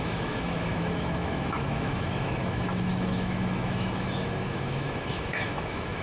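A few light clicks of stripboard pieces being handled and fitted together by hand, the sharpest one near the end, over a steady low hum.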